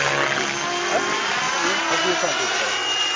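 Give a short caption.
Electric radio-controlled helicopter in flight: the motor and rotor whine with several tones that slide up and down in pitch as it manoeuvres.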